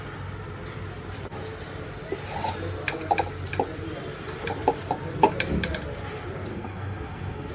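A silicone spatula stirs cooked moong dal and rice khichdi in a pan, giving a faint scattering of soft clicks and taps from about two to six seconds in. A low steady hum runs underneath.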